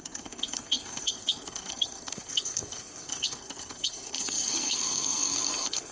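Newly hatched chicken chicks peeping: short, high, rising peeps repeated irregularly, about two a second.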